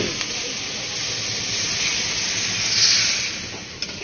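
Water poured into a hot karahi of fried-down curry hissing and sizzling over a wood fire, the hiss swelling to its loudest about three seconds in. A few sharp clicks near the end, from a spoon against the pan.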